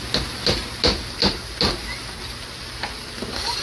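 A steel chef's knife blade tapped against the rim of a pot six times in quick succession, about three sharp clicks a second, knocking chopped chives off into mashed potatoes.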